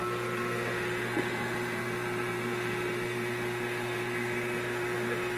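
Electric hair clippers running with a steady, even buzz. There is one light tap about a second in.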